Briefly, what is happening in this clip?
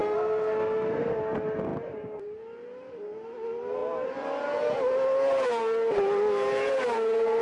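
Racing motorcycles passing one after another at high revs during an Irish road race. The engine note climbs through the gears and drops away as each bike goes by.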